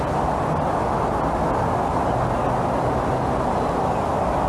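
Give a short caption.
Steady outdoor background noise, a dull even hiss.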